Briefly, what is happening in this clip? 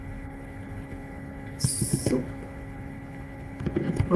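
Steady electrical mains hum with several held tones under the recording.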